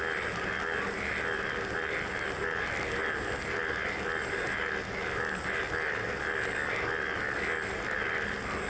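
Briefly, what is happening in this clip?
Dense chorus of many frogs calling at once, a continuous rapid chatter that holds steady without a break.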